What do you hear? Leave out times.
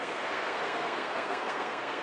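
Autorack freight cars rolling steadily past, a continuous rumble of steel wheels on rail with faint repeated clicks as the wheels cross the rail joints.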